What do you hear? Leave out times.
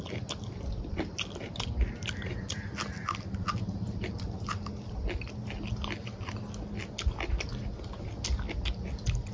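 Close-up chewing and biting of food eaten by hand: wet mouth clicks and smacks with many short crunches, as from raw radish slices.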